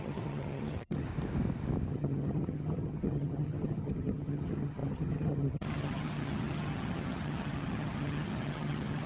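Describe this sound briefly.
Wind buffeting the microphone over the steady rush of sea surf on a beach.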